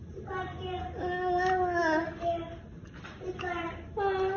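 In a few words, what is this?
voice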